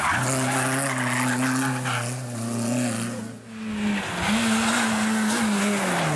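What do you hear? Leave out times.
Rally car engines at hard throttle on a stage, in short clips cut together: the revs drop sharply, hold, fall away.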